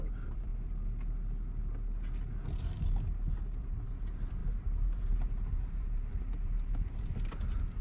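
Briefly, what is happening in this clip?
BMW 525i driving over a rough, broken dirt road: a steady low rumble from the car and the road, with a few scattered knocks.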